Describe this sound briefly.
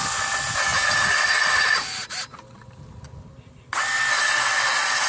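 Homemade cordless cutter built from an old angle grinder, cutting tree branches. Its motor runs in five bursts with short pauses between.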